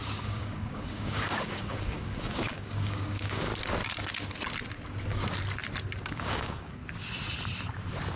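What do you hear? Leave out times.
Light splashing and sloshing of water as a hooked brown trout is played in on a fly rod, with scattered knocks and rustles of gear handling.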